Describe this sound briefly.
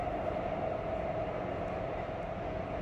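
Bombardier metro train running between stations, heard from inside the carriage: a steady rumble of wheels on rail with a continuous whine that drifts slightly in pitch.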